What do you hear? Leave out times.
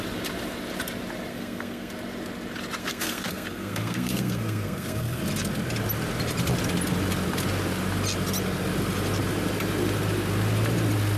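Off-road car's engine running under load while driving over rough, waterlogged ground, heard from inside the cabin.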